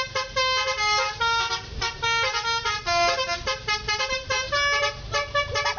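Basuri telolet horn on a tour bus playing a fast tune, its pitched horn notes stepping up and down several times a second without a break.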